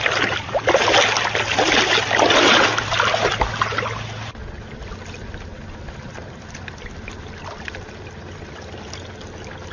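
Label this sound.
water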